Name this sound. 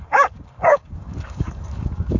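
dog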